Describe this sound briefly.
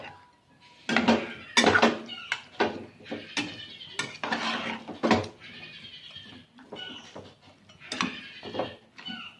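Metal spatula scraping and clanking against a nonstick wok as pieces of chicken are stirred and turned.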